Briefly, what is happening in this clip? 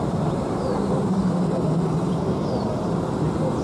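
Airbus A350-900's jet engines idling, heard from a distance as a steady low rumble with a faint hum. Small birds chirp briefly and repeatedly over it.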